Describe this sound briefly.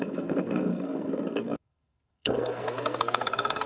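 Restored 1930s Leland Electric variable-speed reversing motor under lever control. It first winds down with a falling whine.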